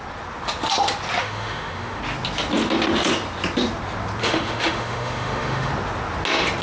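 Plastic gable vent being handled and set into the cut hole in a trailer door panel: a few separate knocks and short plastic clatters, with a louder cluster near the end.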